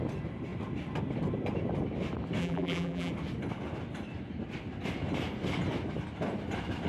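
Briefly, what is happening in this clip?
Siemens Vectron electric locomotive and its intermodal container wagons passing close by.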